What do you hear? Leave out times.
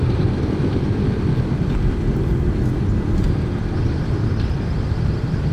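Steady low rumble of outdoor ambience, with a few faint, brief higher sounds over it.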